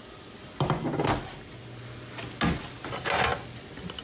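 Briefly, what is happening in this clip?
Silicone spatula scraping and tapping against a ceramic plate while spreading scrambled egg filling on a tortilla: a few sharp clacks and scrapes, scattered.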